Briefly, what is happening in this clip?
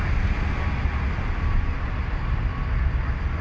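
City street traffic, with vehicles passing in a steady low rumble.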